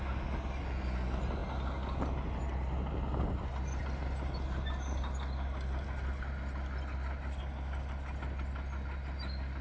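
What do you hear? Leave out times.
Bulldozer's heavy diesel engine running steadily.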